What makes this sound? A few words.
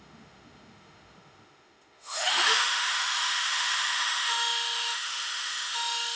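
router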